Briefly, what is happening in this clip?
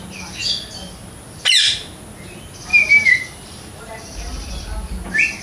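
Parakeet calling.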